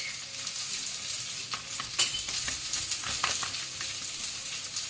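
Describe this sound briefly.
A steel spatula scrapes and taps on a steel plate as soft lentil paste is smoothed flat, over a steady crackling hiss.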